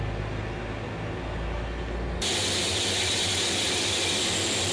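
A-10's twin TF34 turbofan jet engines running on the ground. A steady low rumble gives way suddenly, about two and a half seconds in, to a loud, even jet hiss.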